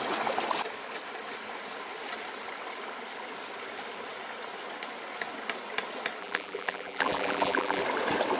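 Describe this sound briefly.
Stream water running steadily, its level shifting at several cuts.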